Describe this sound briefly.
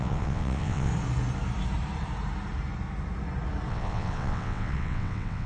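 Steady low rumble of idling vehicles in stopped traffic, heard from inside a car.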